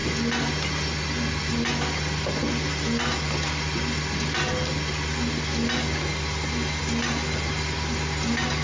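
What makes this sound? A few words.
machine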